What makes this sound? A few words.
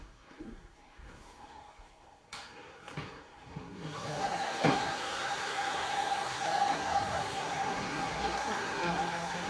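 vacuum cleaner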